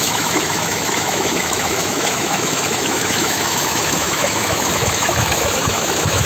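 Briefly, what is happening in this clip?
Small muddy stream running steadily through grass, an even rushing of water.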